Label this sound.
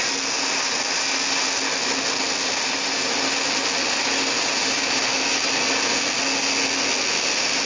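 MIG welder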